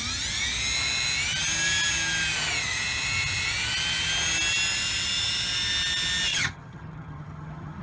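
Cordless drill running against a wooden fence board: the motor whine rises as it spins up, dips briefly about two and a half seconds in, then runs steady and cuts off suddenly near the end.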